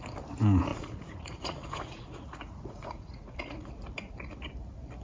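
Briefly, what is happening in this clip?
A person chewing a mouthful of grilled steak, soft wet crunches and clicks of the jaw close to the mic.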